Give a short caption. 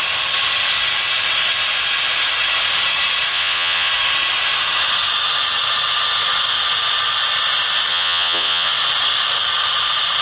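Steady whirring hiss of a long HO-scale model coal train rolling along its track, with faint steady tones running through it.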